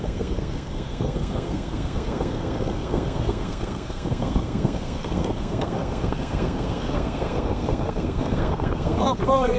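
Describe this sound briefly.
Motor scooter riding along a gravel road: a steady low rumble of the engine and tyres on loose stones, mixed with wind noise on the microphone.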